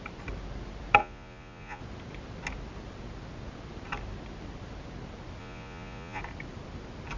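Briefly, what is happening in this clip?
A sparrow pecking seed off the hard rim of a bird bath: short, sharp ticks at irregular intervals, sometimes two or three in quick succession, over a faint steady hiss.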